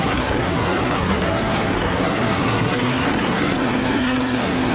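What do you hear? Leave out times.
Loud wind rush over an onboard camera on a radio-controlled model plane, with the plane's motor and propeller humming steadily underneath.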